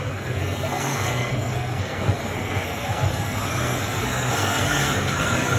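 Electric 1/8-scale RC truggies racing around a dirt track, over a steady low hum, the sound growing a little louder in the second half.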